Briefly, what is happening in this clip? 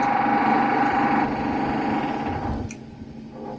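Power tool running steadily with a buzzing tone, from renovation work on the house next door.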